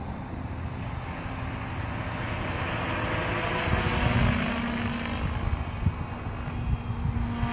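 Compass 7HV electric RC helicopter in flight: its main rotor whooshes and its drivetrain whines, swelling to its loudest about halfway through as the model passes. Wind buffets the microphone throughout.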